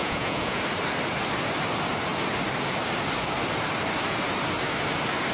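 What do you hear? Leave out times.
Flash-flood water surging down a street in a fast torrent: a loud, steady rush of water.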